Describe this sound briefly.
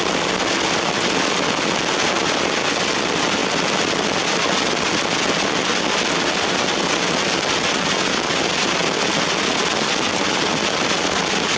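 Heavy rain falling steadily on leaves and rocks, a dense, even pattering hiss with no letup.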